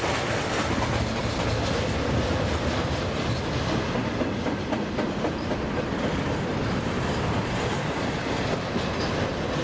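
Double-stack intermodal freight cars rolling past close by: steady noise of steel wheels running on the rails.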